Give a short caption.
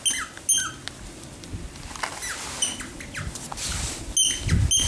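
Samoyed puppies at play.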